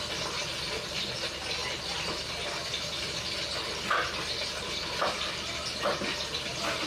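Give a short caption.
A steady rushing noise.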